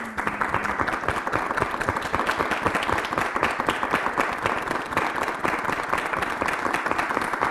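A group of people applauding, a dense steady clapping that keeps on without a break.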